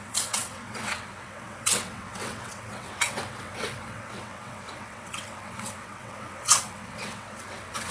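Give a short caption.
Potato chips being bitten and chewed: sharp, crisp crunches at irregular intervals.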